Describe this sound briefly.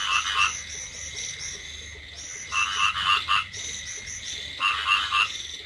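Rice field frogs (Chinese edible frogs) croaking in pulsed calls.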